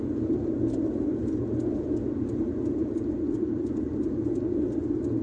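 Steady road and engine noise heard inside a Hyundai Getz's cabin while it cruises at highway speed: an even rumble and tyre hum.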